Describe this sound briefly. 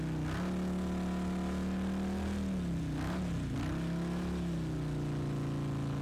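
A motorcycle engine revving and falling away. After an abrupt cut, a V-twin motorcycle is held at high revs in a burnout, its rear tyre spinning and smoking on the pavement.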